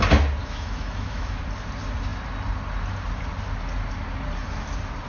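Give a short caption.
Knocks and clatter from things being handled in a kitchen sink.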